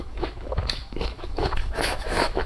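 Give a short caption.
Close-miked eating: wet chewing and crunchy bites of braised pig intestines and green peppers, a dense, continuous run of small clicks and smacks.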